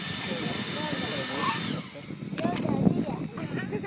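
Handheld hairdryer blowing air into the intake of a model jet turbine to spin it up for starting: a steady hiss of rushing air with an even, high whine, cutting off about two seconds in.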